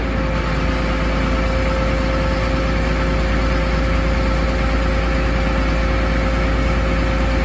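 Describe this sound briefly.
Cummins ISB 6.7L turbo diesel running steadily, driving the hydraulic pump that powers the Altec aerial boom as it moves. A deep drone with a steady high tone over it.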